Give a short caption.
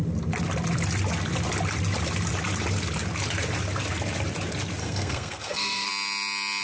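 InnoQ semi-automatic washing machine's wash motor churning clothes in water.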